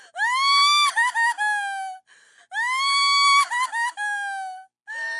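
A woman crying hard: two long, high wails, each rising, held, then breaking into short sobbing catches and trailing down, with gasping in-breaths between them and a third wail starting near the end.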